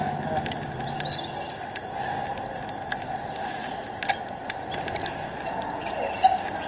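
Birds chirping in short, scattered calls, with many sharp ticks, over a steady low background hum.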